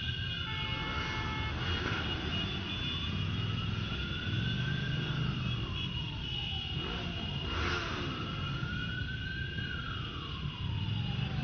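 A siren wailing, rising and falling slowly about every four to five seconds, over the low, steady running of many motorcycle engines.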